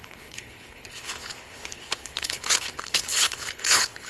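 Crinkled paper handled and torn by hand: a run of short, dry crackles and rips, sparse at first and busier over the last two seconds.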